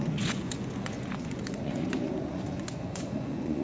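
Large open fire burning: a steady low rush of flames with scattered sharp crackles and pops.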